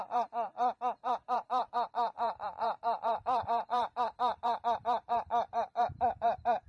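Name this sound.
laughter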